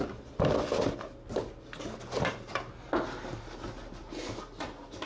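Trading cards and plastic sleeves or holders being handled at a table: a run of sharp taps and clicks as they are set down, with a quick cluster about half a second in and single knocks after it.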